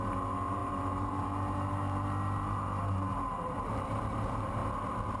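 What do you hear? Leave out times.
In-car sound of a race car's engine running hard at high revs on track.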